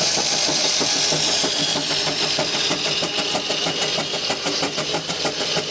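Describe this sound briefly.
Large belt-driven circular saw bench cutting through a log, the blade's high hiss over the fast steady beat of the driving engine.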